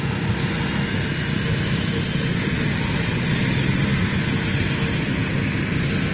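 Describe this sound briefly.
Radio-controlled model helicopter in flight, its spinning rotor and motor making a steady whirring buzz with a constant thin high whine.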